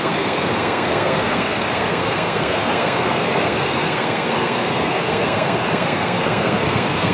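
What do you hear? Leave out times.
Waterfall close by: a steady rush of falling water pouring into a pool.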